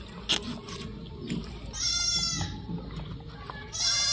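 A goat bleating twice: two calls about two seconds apart, each under a second long.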